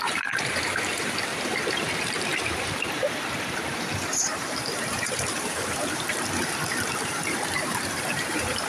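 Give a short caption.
Creek water trickling over rocks, a steady hiss.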